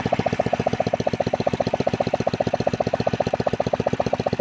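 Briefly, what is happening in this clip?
A brush cutter's small engine running steadily at cutting speed.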